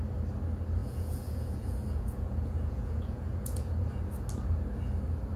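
A steady low hum throughout, with soft breaths through the nose and a few faint wet mouth clicks from slow, closed-mouth chewing of a thick mouthful of powder, around three to four seconds in.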